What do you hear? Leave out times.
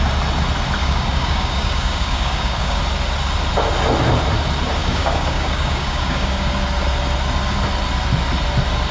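Heavy diesel earthmoving machine running steadily under load.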